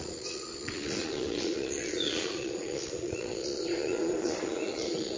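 Tropical forest ambience: scattered short bird chirps and calls over a steady high insect whine, with a steady low hum underneath.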